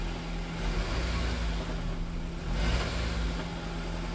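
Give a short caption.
Honda Civic four-cylinder engine idling steadily, with a rod knock that is barely audible at idle.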